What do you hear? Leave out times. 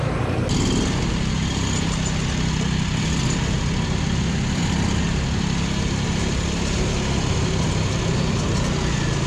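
Small engines of modified off-road riding lawn mowers running steadily.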